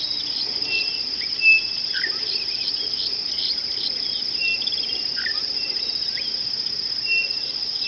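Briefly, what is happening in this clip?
A steady, high-pitched insect trill runs throughout, with many short bird chirps and calls over it and a few sharper, louder chirps now and then.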